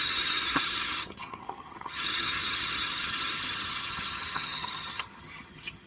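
Airflow noise of an E-Phoenix Hurricane 1.4 NG rebuildable tank atomizer during a direct-lung draw with the air pin and air holes fully open: a steady hiss of air rushing through the airflow holes, with a faint high whistle. It breaks off briefly about half a second in, then resumes for about three seconds and fades. At full airflow the tank is on the noisier side.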